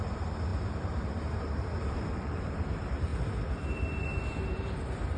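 Freight train passing close by: a diesel locomotive running mid-train and covered hopper cars rolling past on steel wheels, a steady deep rumble. A faint high squeal comes in briefly about three and a half seconds in.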